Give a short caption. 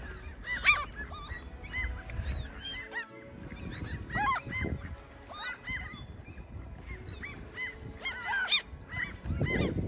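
A flock of gulls calling: many short, arched cries overlapping one another.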